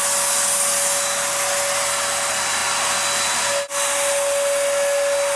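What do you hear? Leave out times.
HVLP turbine paint sprayer running steadily while spraying Plasti Dip: a constant motor whine over a rush of air.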